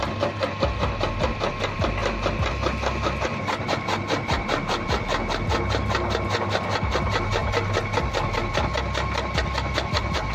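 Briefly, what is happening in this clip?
Electric chaff cutter running, its motor-driven flywheel blades chopping green fodder in a rapid, regular rhythm over a steady motor whine.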